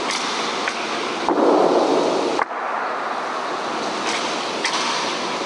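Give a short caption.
Steady rain falling, with frequent sharp taps of drops throughout.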